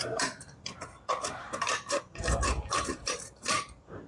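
A run of irregular sharp clicks and clacks from handled hard parts, with a couple of dull thumps about two and a half seconds in. There is no motor running.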